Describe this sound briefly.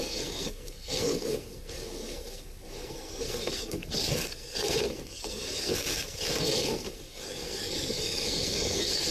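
Redcat Gen8 RC crawler truck driving through dry leaf litter and dead branches.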